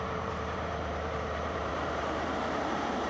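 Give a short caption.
First Great Western HST (InterCity 125) running slowly alongside the platform.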